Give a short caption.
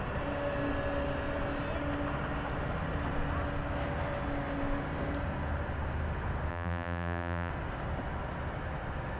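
Kobelco SK200 hydraulic excavator's diesel engine running steadily while it works the arm and bucket, with brief steady tones coming and going over the engine noise.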